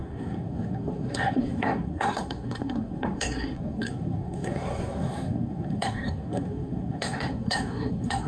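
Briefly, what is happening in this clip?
Metal spoon clinking against a ceramic soup bowl in irregular sharp clicks.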